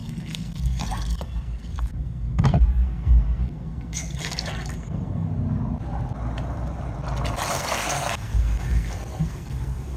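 Wet cooking sounds: a wooden spoon stirring soaked black glutinous rice, then coconut milk simmering and being stirred in a steel pan. The sound is irregular swishing and sloshing, with a few sharp knocks of the spoon.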